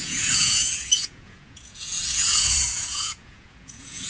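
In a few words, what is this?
knife sharpening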